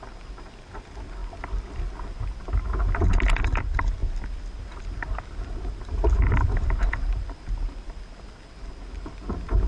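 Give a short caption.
Sea water lapping against a plastic sit-on-top fishing kayak, with irregular low bumps from the rocking boat.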